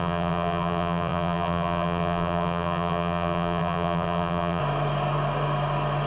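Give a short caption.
CO2 laser engraving and cutting machine running: a steady mechanical hum with a strong low drone, with a few faint high ticks scattered through it.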